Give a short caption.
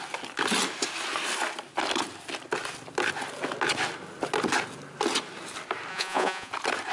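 Metal hand trowel scraping and scooping through potting soil mixed with raw rice husks in a plastic tub.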